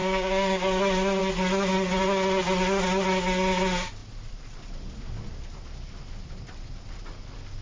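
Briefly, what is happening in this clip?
A fly buzzing in flight, a wavering drone with many overtones.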